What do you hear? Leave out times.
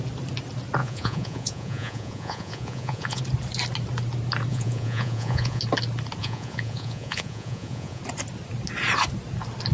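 Close-miked eating sounds: chewing and mouth noises on soft cheesy porridge, with scattered clicks and a few sharper knocks as a wooden spoon scoops and taps against the pan. A low steady hum runs underneath.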